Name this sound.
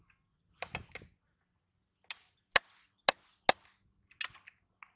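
snail shell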